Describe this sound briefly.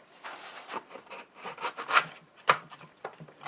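Thin fibreboard panels being pushed down into tight slots of a flat-pack storage tower: wood scraping and rubbing in short strokes.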